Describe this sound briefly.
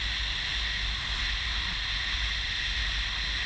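Steady wind rush and low rumble of a touring motorcycle at road speed, heard from a mount behind its windscreen. It holds unchanged throughout, with no clear engine note standing out from the wind.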